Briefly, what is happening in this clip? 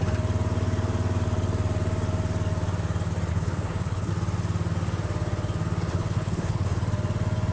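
Engine of a red tracked two-stage snowblower running steadily.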